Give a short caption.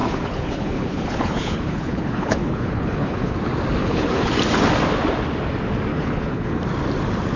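Wind rushing over the microphone above the wash of a fast river current along a gravel bank.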